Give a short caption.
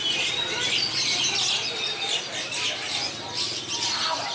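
Many caged songbirds chirping and calling over one another in a dense, continuous chorus of short high chirps and whistles.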